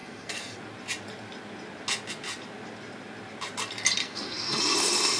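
Eating utensils clicking against a bowl a few times while the last rice and oil are scraped up, then a longer, louder swishing sound about four and a half seconds in.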